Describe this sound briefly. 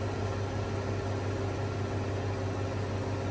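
Tractor engines running steadily under load, driving silage baggers as chopped triticale is unloaded into them.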